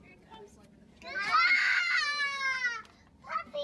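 A young child cries out in one long, loud wail that falls slightly in pitch, then gives a shorter falling cry near the end.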